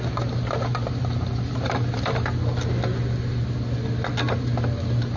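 Scattered light clicks and knocks of a new fuel filter cartridge being handled and pushed into its housing on a 5.9 Cummins diesel, over a steady low hum.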